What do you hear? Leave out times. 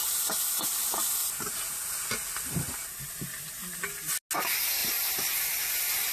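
Prawns sizzling in hot oil in a metal kadai, with a metal spatula scraping and clicking against the pan as they are stirred.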